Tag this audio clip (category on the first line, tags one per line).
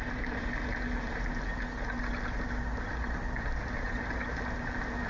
Soundscapes > Nature
alice-holt-forest
Dendrophone
modified-soundscape
nature
weather-data